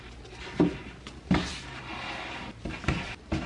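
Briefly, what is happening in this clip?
Books being handled and set onto an IKEA Billy bookcase shelf: a string of irregular knocks as they are put down, with scraping and rustling as covers slide against the shelf and each other.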